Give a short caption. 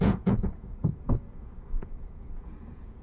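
Hands mixing and kneading sticky pizza dough in a glass mixing bowl, with irregular knocks and thumps.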